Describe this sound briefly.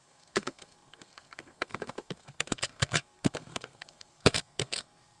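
Computer keyboard typing.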